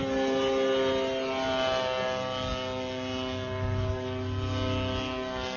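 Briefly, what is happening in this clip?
Radio-controlled model airplane's propeller engine running at high throttle overhead, a steady buzzing drone with a slight drift in pitch.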